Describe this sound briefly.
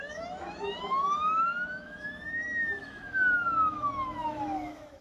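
A fire engine's siren wailing.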